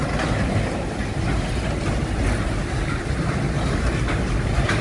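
Loaded freight train of flat wagons rolling past at close range: a steady low rumble of wheels on the rails, with a few faint clicks near the end.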